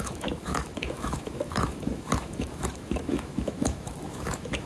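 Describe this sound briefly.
Close-miked biting and chewing of chunks of dark grey clay: a steady run of small crisp crunches and crackles, with a sharper bite now and then.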